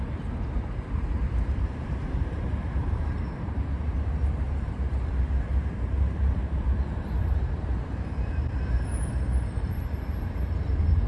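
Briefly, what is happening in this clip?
Steady city road traffic: a background of car and bus engines and tyres with a low rumble, rising and falling a little as vehicles pass.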